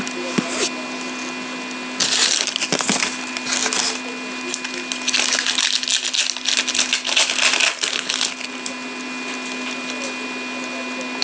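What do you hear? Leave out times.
Foil trading-card pack being torn open and crinkled by hand.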